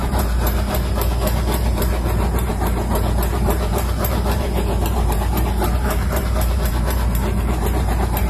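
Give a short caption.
Small handheld blow dryer blowing over wet acrylic paint.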